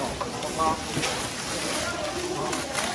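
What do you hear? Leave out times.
Several people talking in the background over handling noise, with a few short knocks and rustles from cardboard boxes and plastic bags of goods being moved.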